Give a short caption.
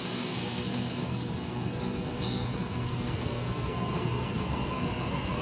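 Sydney Trains Waratah double-deck electric train pulling away from the platform. A steady electrical hum runs throughout.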